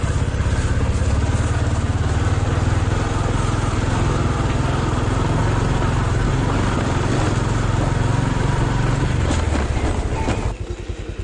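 Small motorcycle engine running at low speed as it rides along a rough alley, heard from the rider's position. The engine sound drops away about ten and a half seconds in.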